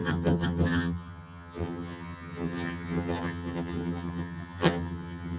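A gas pump's fuel nozzle clicking and clanking in a quick cluster as it is handled at the filler neck. Then steady outdoor noise with one sharp click about four and a half seconds in.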